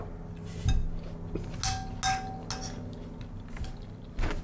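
A metal spoon clinking and scraping against a ceramic bowl. Two sharp clinks come about two seconds in, each ringing briefly, with lighter taps and scrapes around them.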